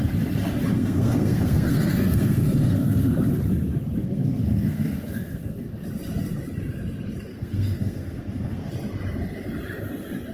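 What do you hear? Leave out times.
A CSX double-stack intermodal freight train passing.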